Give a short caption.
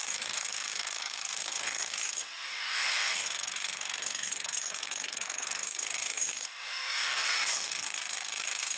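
Bosch GSH 11 VC electric demolition hammer chiselling plaster off a brick wall.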